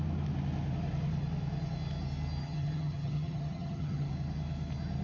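Fox-body Mustang drag car's engine running steadily at low revs as the car rolls slowly along, a loud, unchanging low-pitched engine note.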